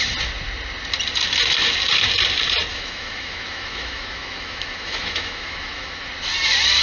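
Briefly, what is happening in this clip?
Timberjack 1470D harvester head processing a spruce stem.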